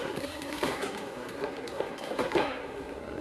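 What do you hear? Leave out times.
A road bike drivetrain turned by hand on a workstand: a Shimano Dura-Ace chain running over the chainring and rear cassette with a steady whir.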